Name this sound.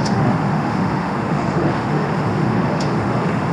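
birds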